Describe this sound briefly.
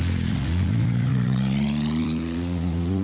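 Engine of an Afghan-built prototype sports car revving.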